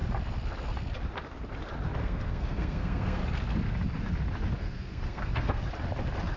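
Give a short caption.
Wind buffeting the microphone of an action camera on a downhill mountain bike descending a dirt forest trail, over the rumble of tyres on dirt and roots, with scattered clicks and knocks of the bike rattling over bumps.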